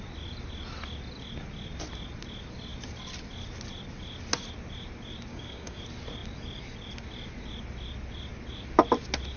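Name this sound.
cricket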